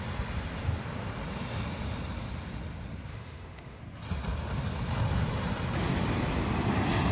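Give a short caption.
Ocean surf washing on a sandy beach.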